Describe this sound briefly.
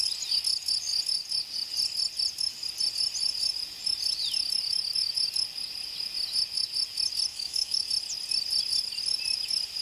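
Crickets chirping in a steady, rapid pulsing chorus.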